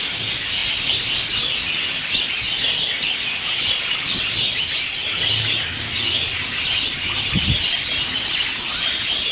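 A flock of budgerigars in a cage chattering and chirping together without a break.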